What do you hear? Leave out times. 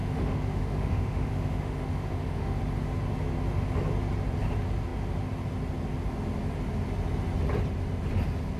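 Cabin sound of a MAN NL263 Lion's City city bus driving at a steady speed: an even diesel engine hum over road rumble.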